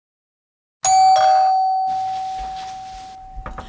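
A doorbell chime strikes twice in quick succession about a second in. The first tone rings on and slowly fades over a couple of seconds. A few light clicks follow near the end.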